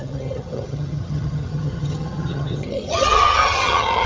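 A group of children shouting together in one loud cheer that starts suddenly about three seconds in, after a low murmur of people.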